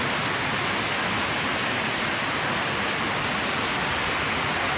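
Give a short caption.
Heavy rain pouring down steadily.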